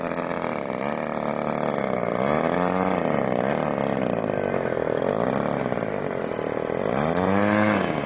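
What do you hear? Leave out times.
Small engine of a radio-controlled model airplane.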